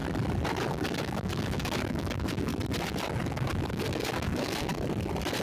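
Loud rush of wind and rolling rail noise from a train travelling at speed, heard through an open carriage window, with gusts buffeting the microphone.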